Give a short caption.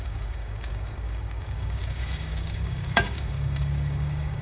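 Chicken wings sizzling on a hot charcoal grill grate as they are turned and placed with metal tongs.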